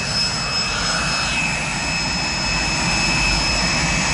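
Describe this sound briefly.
Walter M701C-500 centrifugal-flow turbojet running steadily on a test stand: a loud roar with a high, steady compressor whine.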